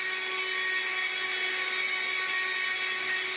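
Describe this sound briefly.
Stick vacuum cleaner running steadily, a constant motor whine with several high, steady tones over a hiss of rushing air.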